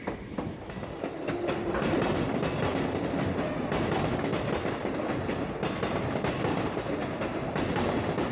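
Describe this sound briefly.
Kintetsu electric trains running over station pointwork.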